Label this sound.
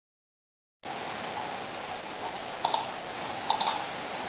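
computer mouse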